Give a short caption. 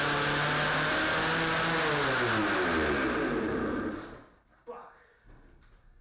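A two-stroke dirt bike's engine catches within the first couple of kicks after a rebuild and runs loudly and steadily, its pitch falling away as it leaves. Later, other dirt bike engines rev up and down.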